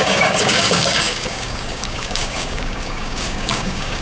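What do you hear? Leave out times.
Silence.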